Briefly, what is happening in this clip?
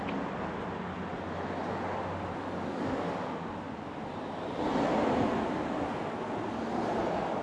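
Road traffic: several cars pass one after another, the tyre and engine noise swelling and fading each time.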